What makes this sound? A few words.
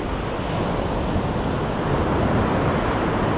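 ocean waves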